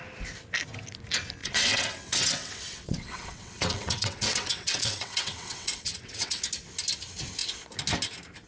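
Irregular clicks and metallic clinks of a bolt and washer being threaded finger-tight through an aluminum skid plate into the car's crossmember, with the plate being shifted into place.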